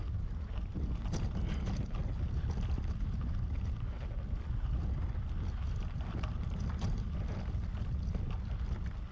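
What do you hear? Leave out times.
Wind buffeting the action camera's microphone during a slow bicycle ride on a sandy dirt road, a steady low rumble. Scattered small clicks and crackles from the tyres on grit come through the rumble.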